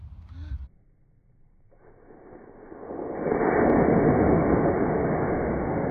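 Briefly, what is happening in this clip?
Model rocket's solid-fuel motor firing at launch.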